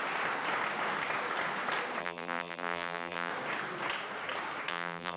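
Crowd applauding: dense, steady clapping from a large audience.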